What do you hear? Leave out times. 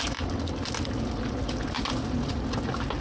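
Chopped cabbage and carrot sizzling in a frying pan while stirred with a wooden spoon.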